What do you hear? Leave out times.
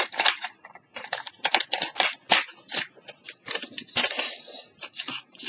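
Handling noise from a small plastic portable cassette player and tools on a wooden table.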